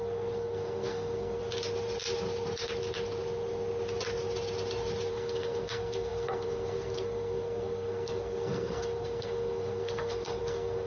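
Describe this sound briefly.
Light plastic clicks and taps from pushing screw-terminal blocks onto a circuit board and fitting wires into them, scattered.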